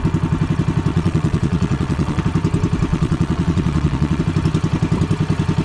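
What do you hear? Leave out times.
Engine of a motorized outrigger fishing boat running steadily under way, with a fast, even pulse.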